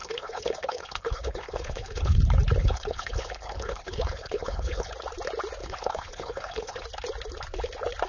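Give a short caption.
Water falling into a stone water basin (sugwak), splashing and trickling without a break. A few brief low rumbles come through, the loudest a little past the two-thirds mark.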